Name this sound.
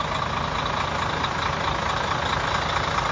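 truck engine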